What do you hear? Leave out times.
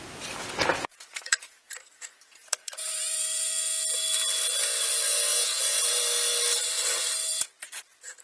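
Drill press running and boring into an Osage orange handle block, in two long steady runs with a pause between.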